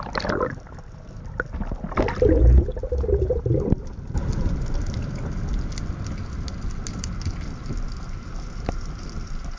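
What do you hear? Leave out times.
Underwater ambience heard through a diving camera.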